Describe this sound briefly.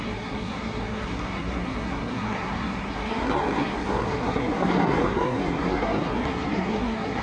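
Steady rushing of wind and distant city traffic.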